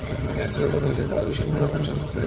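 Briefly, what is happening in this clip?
Indistinct talk from a radio broadcast.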